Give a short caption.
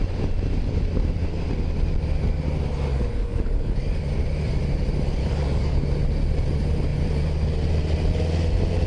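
BMW touring motorcycle's engine running under way in traffic, with heavy wind and road noise over it.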